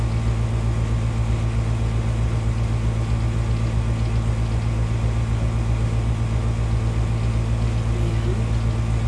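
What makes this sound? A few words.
hum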